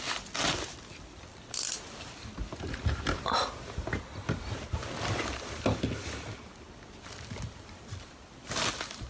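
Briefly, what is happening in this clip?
A woven plastic parcel sack being torn open and rummaged through, with the plastic bags inside crinkling and rustling. The bursts come irregularly, with a few brief louder rips and crackles.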